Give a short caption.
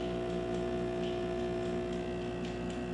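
Breville Barista Express espresso machine's vibratory pump humming steadily under load while it pushes water through a double shot of espresso.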